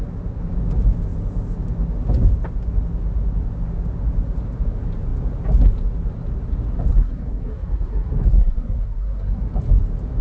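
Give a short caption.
Steady, deep road and tyre rumble inside the cabin of a moving car, with occasional short thumps.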